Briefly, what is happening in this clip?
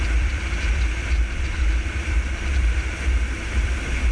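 Car driving steadily at road speed: a constant low rumble of wind buffeting the microphone over engine and tyre noise.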